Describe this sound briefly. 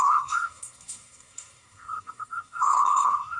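Zebra dove (perkutut) singing.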